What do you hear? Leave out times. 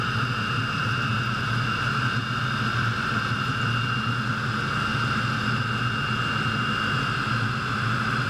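Pavement milling machine at work close by: its diesel engine runs with a steady low hum while the cutter drum grinds up the asphalt.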